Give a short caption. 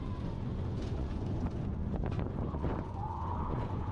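Slinky Dog Dash roller coaster train running along the track, with heavy wind rush on the microphone over a low rumble and a few sharp clacks.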